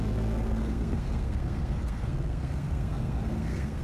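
Car engine and road noise heard from inside a moving car's cabin: a steady, loud low drone.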